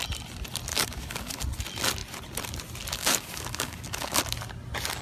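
A white plastic poly mailer bag being torn open by hand and crumpled, giving irregular crinkling and tearing crackles.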